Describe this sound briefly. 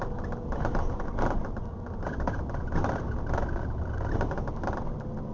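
London double-decker bus engine running as the bus drives along, heard from inside on the upper deck, with the body, seats and windows rattling and clattering all the while. A faint steady whine sits over the engine note.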